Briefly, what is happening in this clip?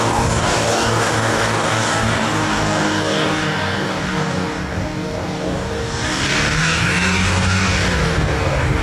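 Quicksilver MX ultralight's two-stroke engine and pusher propeller running.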